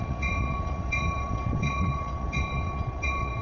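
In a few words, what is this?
bell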